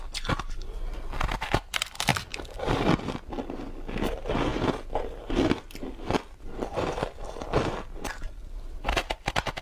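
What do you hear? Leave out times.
Close-up biting and chewing of hard frosty ice blocks coated in powder, one coated in matcha.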